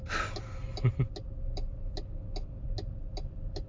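An MG Astor's turn-signal indicator clicking steadily inside the cabin, about two and a half clicks a second, over the low hum of the 1.3 turbo engine running. A short rushing noise comes near the start, and two low thumps come about a second in.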